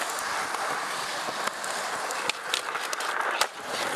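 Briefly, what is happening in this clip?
Skateboard wheels rolling and carving on a concrete bowl, a steady rough rumble.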